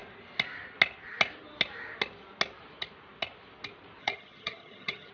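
Wooden pestle pounding garlic and ginger into a paste in a terracotta clay bowl: a steady run of about fourteen evenly spaced knocks, roughly two and a half a second.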